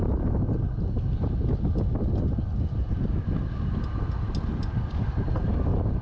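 Strong wind of an approaching tornadic storm buffeting the microphone: a dense low rumble with no letup. A spoon clinks a few times against the frying pan as it stirs.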